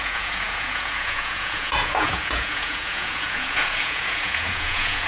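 Chicken breast pieces sizzling steadily in olive oil in a frying pan as they start to brown. A little after one and a half seconds in come two sharp knocks, about half a second apart, of a utensil against the pan.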